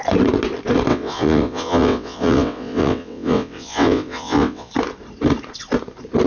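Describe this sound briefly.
Close-up crunching of a person biting and chewing hard frozen ice, rapid crisp crunches one after another.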